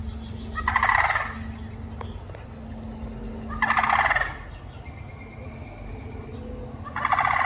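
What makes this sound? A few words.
crane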